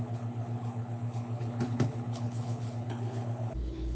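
A kitchen knife pressing down through soft, firm-set chocolate-banana filling, with one short knock of the blade on the wooden cutting board about two seconds in, over a steady low pulsing hum.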